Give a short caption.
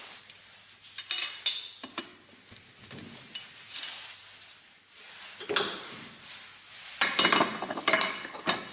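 Knives and metal utensils clicking, clinking and scraping while a wild boar carcass is cut up. The sounds come at irregular intervals.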